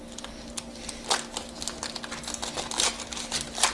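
Foil wrapper of a Panini trading-card pack crinkling as it is torn open by hand, in short irregular crackles. A faint steady hum sits underneath.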